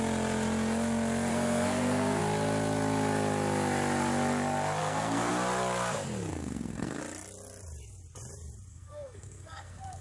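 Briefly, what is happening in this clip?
An ATV engine revs hard under load, stuck in thick mud. The revs are held high for long stretches.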